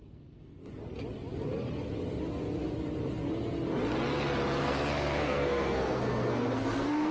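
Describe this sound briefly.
A grid of 750 cc superbike racing motorcycles: engines idling.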